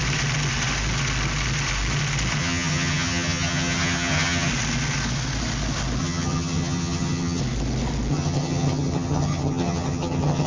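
Chevrolet 454 big-block V8 idling steadily.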